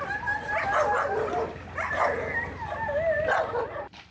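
A dog whining and yelping in high, wavering cries that stop abruptly about four seconds in.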